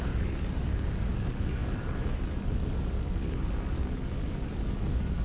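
Steady low rumble of large engines, like a big aircraft running nearby, with no clear rise or fall.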